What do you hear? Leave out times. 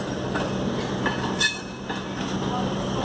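Electric suburban train (EMU) running on the rails, heard from on board, with continuous wheel and running noise.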